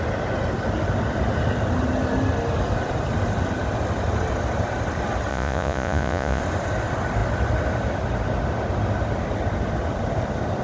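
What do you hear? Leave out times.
Steady highway traffic noise: cars and trucks passing at speed, a continuous hum of tyres and engines.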